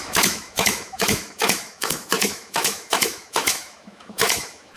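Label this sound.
nail gun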